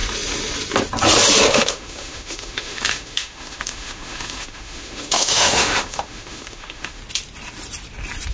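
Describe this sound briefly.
Moulded gym chalk crushed and crumbled by hand: irregular crisp snaps and crunches as pieces break, with softer gritty rustling of powder squeezed and rubbed between the fingers.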